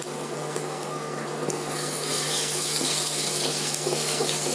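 Crushed garlic sizzling in hot oil with cumin and fennel seeds in a non-stick kadai, a steady hiss that grows louder about two seconds in.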